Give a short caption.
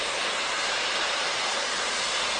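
LMS Princess Coronation Class steam locomotive 46233 standing and blowing off steam, a loud, steady hiss that does not let up.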